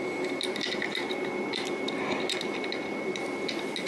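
Small steel parts of a Marswell Model 1914 pump-action shotgun's action clicking and tapping as they are fitted together by hand: a dozen or so light, irregular metal clicks.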